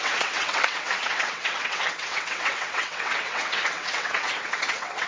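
An audience of schoolchildren applauding, many hands clapping at once.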